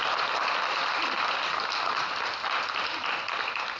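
Audience applauding, many hands clapping at once, the clapping easing slightly near the end.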